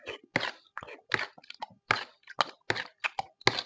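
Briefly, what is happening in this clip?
A person eating soft gelatin by the handful.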